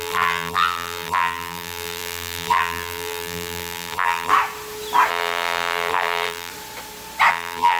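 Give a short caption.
A small dog yapping in short sharp barks, about eight of them.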